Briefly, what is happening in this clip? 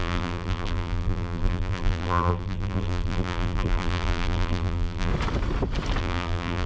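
Wind buffeting the microphone as a mountain bike is ridden along a dirt trail, with the bike rattling and knocking over rough ground. Steady and loud, with brief lulls.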